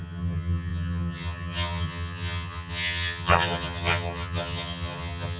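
Paper pages of a large paperback colouring book being turned and handled: soft rustling and rubbing of the sheets, with a few sharp paper clicks a little over halfway through, over a low rumble.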